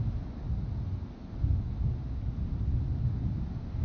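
Low, fluctuating rumble of wind, heavy in the bass with little above it.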